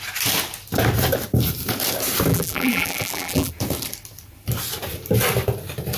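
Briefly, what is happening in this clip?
Plastic mailer bag crinkling and a cardboard box rustling as a wrapped parcel is lifted out and handled, irregular rustles with a few sharper knocks.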